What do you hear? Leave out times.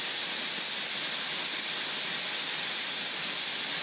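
Shelled corn pouring in a heavy stream from a wagon chute into a grain auger's hopper, a steady, loud hiss of rushing kernels.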